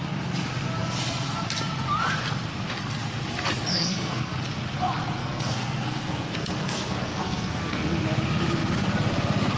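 Outdoor ambience: a steady low hum of distant traffic and voices, with a few sharp clicks and a couple of brief high chirps.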